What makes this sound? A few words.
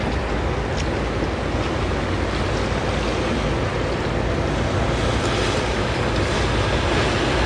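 motor yacht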